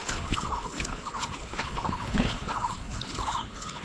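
A small animal's call: a short trilled note repeated evenly about every two-thirds of a second, with faint clicks and rustles around it.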